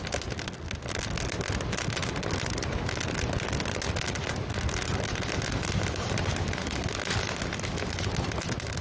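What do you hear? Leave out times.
Small fire of dry twigs and wood shavings catching and burning up, with dense, irregular crackling of the kindling.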